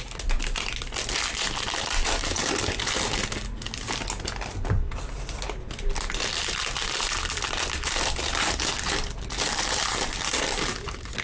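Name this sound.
foil wrapper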